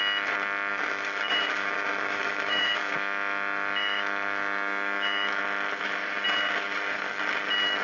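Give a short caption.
High-voltage arcing through a burning cooker socket fed about 5000 volts from two microwave oven transformers in series: a steady electrical hum with crackling and snapping that comes and goes. A short high beep repeats at an even pace throughout.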